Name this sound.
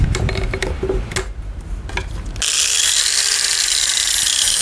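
angle grinder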